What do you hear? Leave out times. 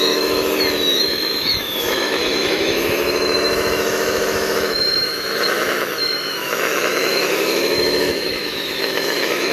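Steady whine of radio-controlled hydraulic construction models (wheel loader and excavator).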